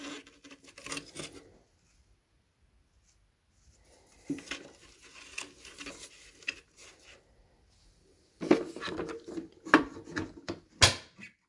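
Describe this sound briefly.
Plastic housing and dust-compartment lid of a Eureka Mighty Mite canister vacuum being handled: irregular bursts of plastic clattering and knocking, with sharp clicks of the lid and latches.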